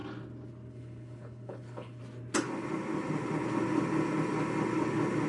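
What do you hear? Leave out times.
Hobart H600 60-quart commercial mixer.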